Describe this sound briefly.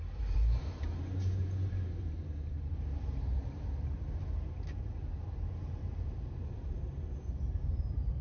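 Road noise of a car driving in city traffic, heard from inside the cabin: a steady low rumble of engine and tyres.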